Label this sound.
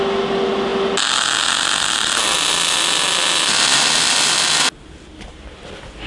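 welding arc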